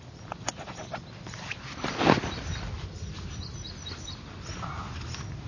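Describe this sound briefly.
Small birds chirping: many short, high, falling notes.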